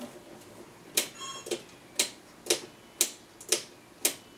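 Seven sharp clicks from the plastic cabinet or controls of a portable TV set as it is worked by hand, evenly spaced at about two a second and starting about a second in. A brief tone follows just after the first click.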